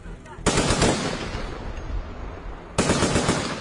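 Machine gun firing two short bursts, the first about a second in and the second about three seconds in, each a rapid string of shots trailing off in echo.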